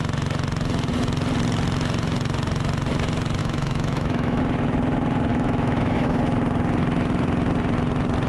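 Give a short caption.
Racing kart's single-cylinder engine idling steadily at about 2600 rpm, close to the microphone.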